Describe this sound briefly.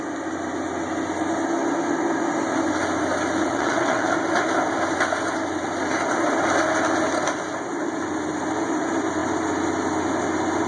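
Caterpillar tracked excavator's diesel engine running steadily, with a few sharp knocks from the debris it is handling.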